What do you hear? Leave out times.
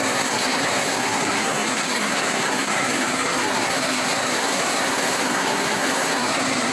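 Overhauled Ford Model T four-cylinder flathead engine running steadily at a fast idle, quiet now that the timing-gear clank is cured.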